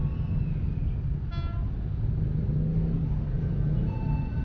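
Electric commuter train rumbling past with a steady low rumble, and one short horn toot about one and a half seconds in.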